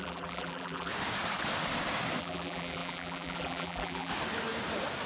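Creek water pouring steadily over a rocky ledge and small cascades into a pool.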